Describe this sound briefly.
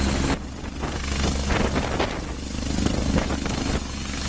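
Agusta A109 twin-turbine helicopter running on the ground with its rotor turning: a steady high turbine whine over a low, even rotor drone.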